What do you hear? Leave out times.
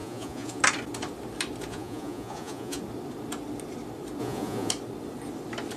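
Clicks and short rattles of a floppy drive in its sheet-metal mounting bracket being handled as its ribbon cable is fitted.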